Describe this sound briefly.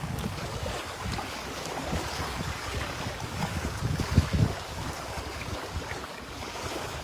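Wind buffeting the microphone over small waves lapping at a rocky lakeshore.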